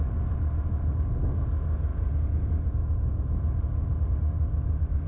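An 850 two-stroke snowmobile engine running steadily at an even pitch, without revving up or down.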